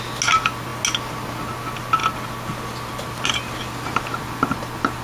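Light clicks and taps of metal carburetor parts knocking together in the hands as a Rochester Monojet throttle body is fitted onto the carburetor body, a handful of separate clicks spread out over a few seconds.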